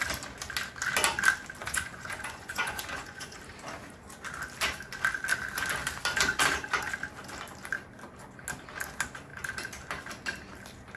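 A Ducorps's cockatoo biting and rattling the plastic gear-shaped pieces strung on a PVC-pipe toy: irregular clicking and clattering, busier in the first half and thinning out toward the end.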